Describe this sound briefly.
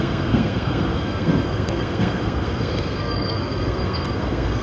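PATH subway train car running into a station and slowing toward a stop, a steady wheel-on-rail rumble heard from inside the car.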